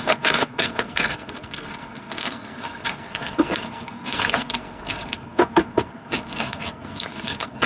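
A deck of tarot cards being shuffled by hand: a run of quick, irregular papery flicks and taps, with one sharper knock a little past halfway.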